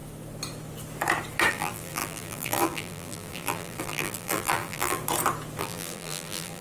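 Metal spoon stirring a wet sauce of minced green onion and seasonings in a glass bowl, clinking against the glass in a run of irregular taps. The loudest clink comes about a second in, and the tapping stops about five and a half seconds in.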